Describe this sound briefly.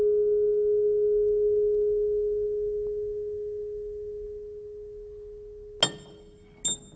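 Metal Honda Accord car parts clattering together.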